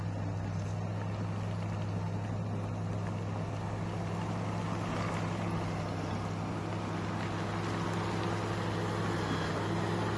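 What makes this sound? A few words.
wheel loader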